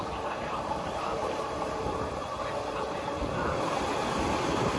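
Electric train running: a steady rumble of rail and running noise with a faint hum.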